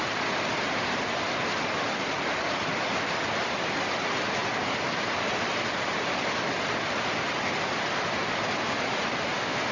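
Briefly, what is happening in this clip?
Heavy rain pouring down on a flooded street: a loud, steady hiss that never lets up.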